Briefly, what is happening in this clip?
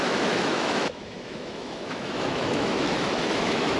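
Small waves breaking and washing up a sandy shore, a steady rushing surf mixed with wind on the microphone.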